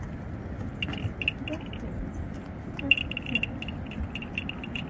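Light metallic jingling, like a small bell, in quick irregular strokes starting about half a second in and coming thickest around the middle.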